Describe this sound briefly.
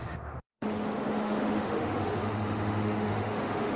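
Small songbirds chirping and warbling over a steady outdoor background.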